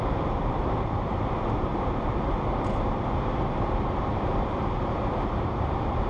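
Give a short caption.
Steady road and engine noise inside a moving Geely car's cabin, with a few faint, sharp clicks.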